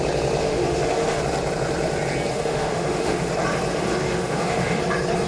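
Kent Grand+ RO water purifier running: a faint, steady hum from its diaphragm booster pump with water flowing through the filters. No warning beep sounds, its faulty UV lamp choke having been replaced.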